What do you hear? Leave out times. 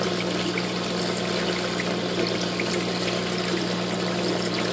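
Saltwater aquarium water splashing and trickling steadily where the flow churns the surface, bubbling more than usual because the tank's water level is low. A steady low hum runs underneath.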